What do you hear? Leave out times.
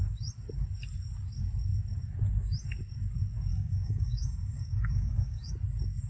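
Insect calling.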